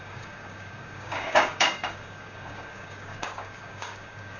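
A few sharp clicks and knocks from a gas stove and its hand-held metal spark lighter being handled to light the burner. The loudest pair comes about one and a half seconds in, followed by single lighter-like clicks roughly every half second to second.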